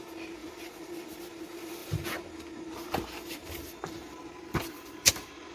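A few sharp clicks and knocks as a freshly printed jersey is handled on an opened heat press, the loudest near the end, over a steady low hum.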